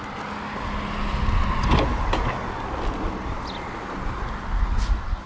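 Tram rumbling at low speed on its rails, with a steady motor hum that cuts off about one and a half seconds in at a sharp knock. A few clicks follow, and the rumble swells near the end.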